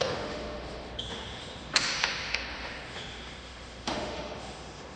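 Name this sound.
jai-alai ball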